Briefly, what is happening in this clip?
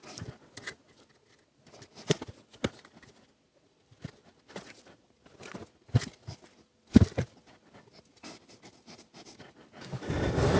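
Small hand-work sounds as wires are cable-tied to the metal uprights of a soldered LED cylinder: scattered light clicks, taps and rustles.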